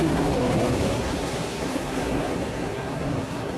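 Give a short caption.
Ocean surf: waves washing in and drawing back.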